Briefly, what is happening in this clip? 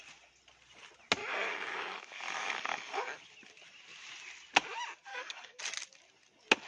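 A long-handled metal blade chopping into the fibrous crown of a felled coconut palm to get at the palm heart.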